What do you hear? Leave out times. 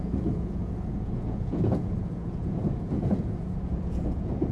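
Freight train running past on the rails, wheels clacking over rail joints.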